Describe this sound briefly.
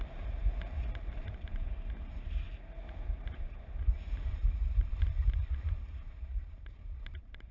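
Wind buffeting a body-worn camera's microphone while skiing fast downhill, a heavy low rumble mixed with the hiss and scrape of skis on packed snow.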